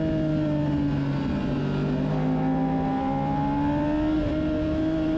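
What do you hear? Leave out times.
Honda CBR600RR inline-four engine at high revs under hard riding on track.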